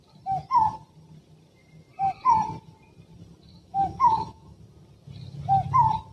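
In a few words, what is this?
bird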